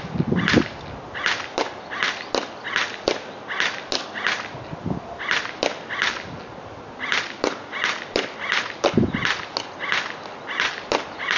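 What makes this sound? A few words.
airsoft gun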